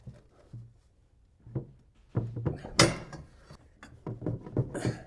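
A few metal clanks and knocks from a wrench and cheater bar being worked against a seized T60 Torx bolt on the oil filter adapter bracket of a Jeep 4.0 inline-six, the sharpest about three seconds in. The bolt is stuck fast, baked in place.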